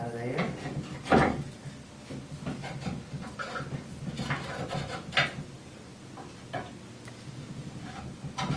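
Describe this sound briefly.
Hand brace turning an auger bit as it bores into the wooden arm rail of a Windsor chair: irregular creaks, clicks and scraping of the bit cutting wood.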